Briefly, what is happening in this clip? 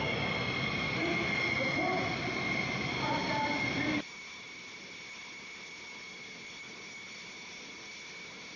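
F-16 fighter jet engines running at idle as the jets taxi: a steady high-pitched whine over a rush of exhaust.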